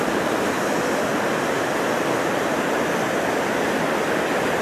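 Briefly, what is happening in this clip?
Icy waterfall running: a steady, even rush of falling water.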